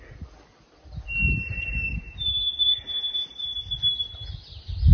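White-throated sparrow singing: two long, pure whistled notes, the second higher and held for about two seconds. Low rumbling thumps run underneath, with a louder thump near the end.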